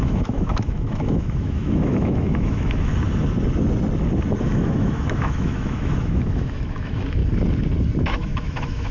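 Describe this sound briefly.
Heavy wind buffeting on an action camera's microphone as a Cannondale F-Si mountain bike descends a dirt trail at speed, with tyre noise on the dirt and now and then a sharp rattle or knock from the bike over bumps.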